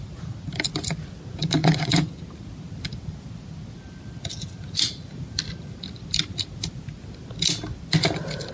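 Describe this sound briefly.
Small plastic parts of a Hexbug toy battlebot being handled and worked on by hand: irregular clicks, taps and knocks of hard plastic.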